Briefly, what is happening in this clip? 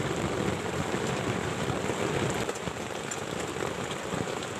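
Heavy rain falling on a tent, heard from inside: a steady, dense hiss full of small drop patters.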